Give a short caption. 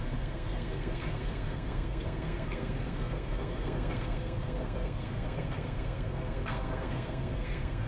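A BNSF freight train rolling past, with the steady noise of its cars' wheels on the rails.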